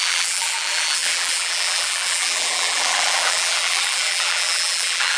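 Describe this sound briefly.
Trolley-mounted electric jackhammer chiselling up ceramic floor tiles: a continuous fast hammering rattle, with a few sharp cracks as tiles break loose.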